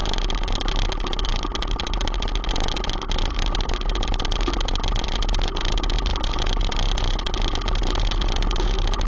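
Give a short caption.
Steady, loud wind buffeting and tyre rumble on a gravel track, picked up by a bicycle's handlebar-mounted camera while riding.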